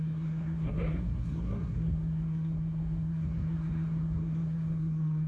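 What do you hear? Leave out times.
Buick Grand National's turbocharged 3.8-litre V6 heard from inside the cabin while driving. Its note holds steady.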